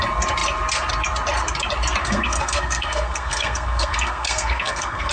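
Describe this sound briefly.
AMS regulator wall clock ticking, with clicks from its minute hand being turned forward by hand, while the tones of the half-hour strike ring away.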